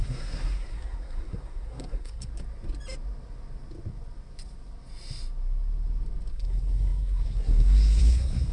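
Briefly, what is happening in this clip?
Car driving, heard from inside the cabin: a loud, steady low rumble of engine and road noise.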